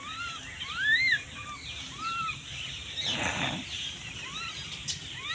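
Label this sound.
bird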